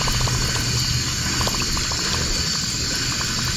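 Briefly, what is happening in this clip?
Topwater chopper lure churning the water steadily as it is reeled back across a pond.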